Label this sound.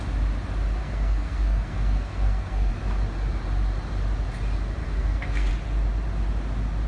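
boat engine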